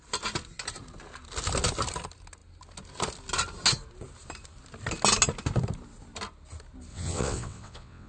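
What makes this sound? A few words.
clinking objects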